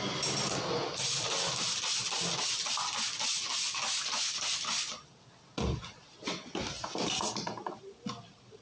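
Trigger spray bottle of water pumped rapidly, giving a run of hissing sprays several times a second for about four seconds, then stopping abruptly. A few soft taps and knocks follow.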